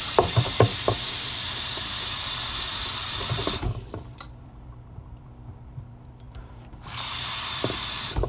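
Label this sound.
water tap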